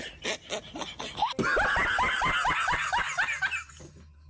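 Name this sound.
laughter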